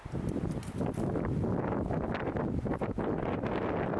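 Wind buffeting the microphone outdoors: a loud, uneven rumble.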